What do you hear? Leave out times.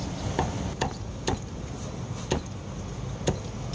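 Meat cleaver chopping through roast duck on a thick wooden chopping block.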